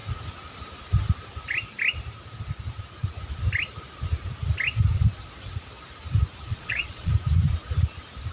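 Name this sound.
bird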